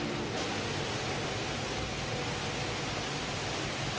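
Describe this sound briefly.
Steady, even noise of fish-processing machinery running on board a fishing vessel, with a faint steady hum.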